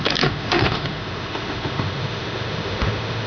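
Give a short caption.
Motorcycles idling in stopped street traffic at a stoplight, a low steady hum.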